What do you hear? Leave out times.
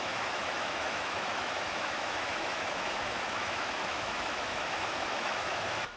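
Shallow creek flowing over stones, a steady rushing and rippling of water.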